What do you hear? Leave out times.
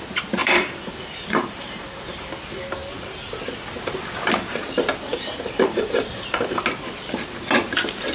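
Scattered clicks and knocks of a metal spin-on diesel fuel filter canister (CAV-296) being gripped and unscrewed by hand, knocking against the filter head and nearby engine parts.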